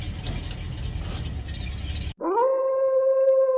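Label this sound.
wolf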